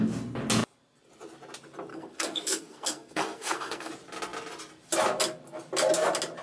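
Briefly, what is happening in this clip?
Sheet-metal work: a bench lever shear snipping through sheet metal in a run of sharp separate clicks.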